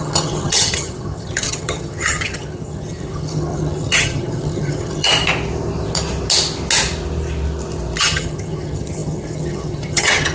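Two eggs cracked with a knife blade into a small ceramic bowl: a string of sharp, separate taps and clicks of the knife on the shells and the shells against the bowl, spaced irregularly, the loudest near the start and near the end.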